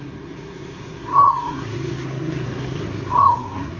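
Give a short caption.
Caged zebra dove calling.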